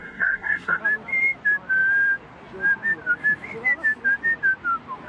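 A person whistling a tune close by: a quick run of short notes stepping up and down, with one longer held note about two seconds in.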